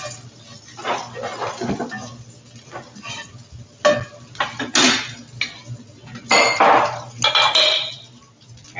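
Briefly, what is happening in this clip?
Wooden spatula scraping and knocking against a cast iron skillet in irregular strokes, stirring sausage as it browns.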